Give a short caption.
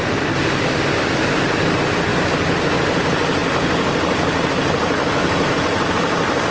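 Diesel pickup truck engine idling steadily.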